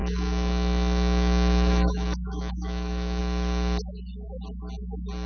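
Loud, steady electrical mains hum on the recording, with a held, pitched tone above it that breaks off about two seconds in and again about four seconds in.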